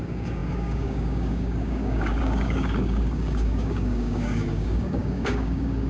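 Excavator's diesel engine running steadily, with a patch of metallic rattling about halfway through and a single sharp clank near the end.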